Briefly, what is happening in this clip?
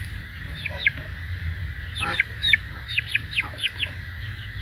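Young Bangkok gamecock chick peeping.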